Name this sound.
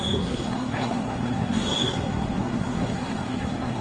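wading water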